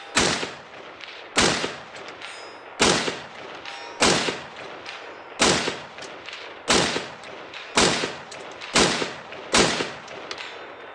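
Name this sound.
rifle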